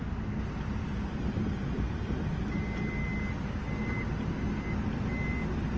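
Power sliding door of a 2018 Toyota Voxy closing by itself under a steady hum. About three seconds in, its warning beeper starts, one high-pitched tone repeating at roughly one and a half beeps a second.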